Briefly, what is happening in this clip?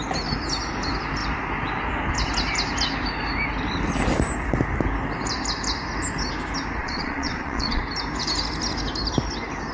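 Small songbirds chirping in short bursts of rapid high-pitched notes over a steady faint background rumble.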